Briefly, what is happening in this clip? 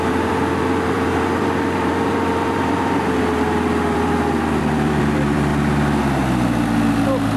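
Small blue truck's engine running at steady, held revs while the truck is stuck in mud and being pushed.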